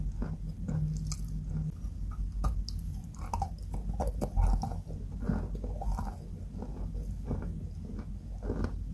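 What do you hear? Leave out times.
White chalk chunks being bitten and chewed close to the microphone: irregular dry crunches throughout.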